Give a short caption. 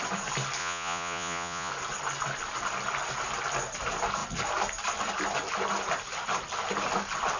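Water pouring steadily from a pipe into a concrete bathing tank, splashing onto the water surface.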